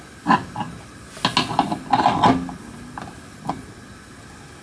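Small metal clicks and taps of hands handling the brass valve and fittings on a boiler pressure-test rig. There is one tap about half a second in, a quick cluster of clicks a second later, and one more click near the end.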